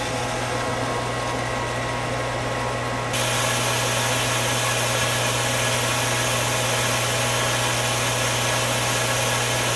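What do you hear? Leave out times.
Jet pump motor running steadily, a hum under a rushing hiss, as it pumps water into the pressure tank and builds pressure toward the switch's 50 PSI cut-out.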